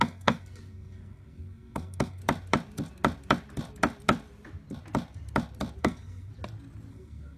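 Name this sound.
cleaver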